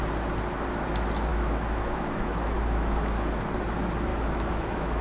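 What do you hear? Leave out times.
Irregular clicks of a computer keyboard and mouse, over a steady low hum.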